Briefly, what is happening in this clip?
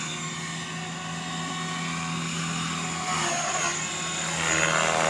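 Blade 550X electric RC helicopter flying aerobatics: a steady high motor whine over the rotor blades' whooshing beat.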